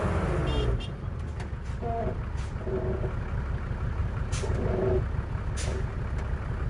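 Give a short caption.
Diesel engine of heavy earth-moving machinery running under work, with sharp metallic clanks through the first part.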